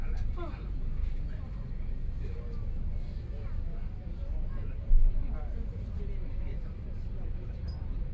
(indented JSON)
{
  "title": "South Xizang Road, Shanghai - Line 8 (Shanghai)",
  "date": "2013-11-28 13:14:00",
  "description": "from Laoximen Station to South Xizang Road Station, Binaural recording, Zoom H6+ Soundman OKM II",
  "latitude": "31.22",
  "longitude": "121.48",
  "altitude": "11",
  "timezone": "Asia/Shanghai"
}